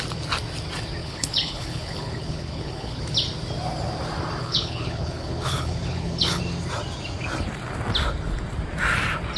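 A bird repeating a short, high, falling call about every one and a half seconds, over a low steady outdoor rumble.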